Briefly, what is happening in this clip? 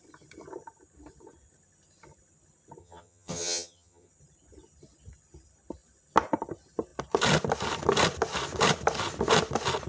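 Shallots being sliced on a wooden hand slicer.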